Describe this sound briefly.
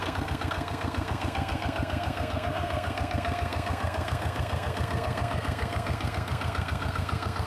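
Single-cylinder diesel engine of an RT 140 Plus hand tractor running steadily, with rapid, even firing pulses.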